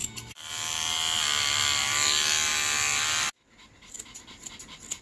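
Grooming scissors snipping a small dog's paw fur, then electric pet hair clippers buzzing steadily for about three seconds and stopping abruptly. Quieter scissor snips follow, trimming around the dog's face.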